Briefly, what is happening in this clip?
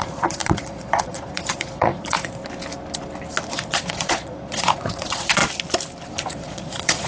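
A sealed cardboard hobby box of hockey cards being handled and opened by hand.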